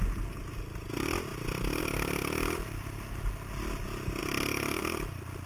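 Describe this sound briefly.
Dirt bike engine revving up and down over and over.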